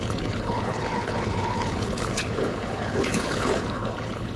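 Vegetable curry simmering in a steel kadai over a wood fire, a steady hiss. In the second half a steel spatula stirs it, giving a few short scrapes and clicks against the pan.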